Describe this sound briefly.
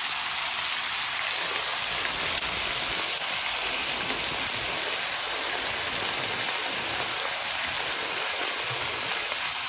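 Cod fillets frying in salted butter in a pan: a steady sizzle with scattered small crackles.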